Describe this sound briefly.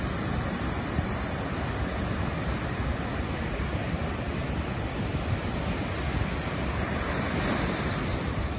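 Sea surf breaking continuously on a sandy shore and rocks, a steady wash of noise with wind buffeting the microphone.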